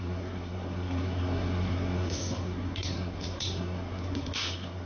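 Close-up eating sounds of fried chicken: several short crunchy, crackly bites and chews, the loudest about four and a half seconds in, over a steady low hum in the room.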